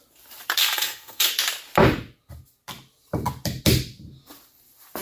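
A few irregular knocks and clicks of things being handled, the loudest a dull thump about two seconds in.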